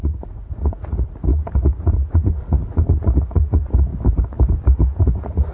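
A runner's footsteps: a quick, uneven run of thuds several times a second as the feet strike the ground.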